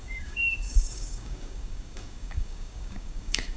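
A few faint bird chirps early on over a low outdoor rumble, with a soft thump about half a second in and a few faint clicks later.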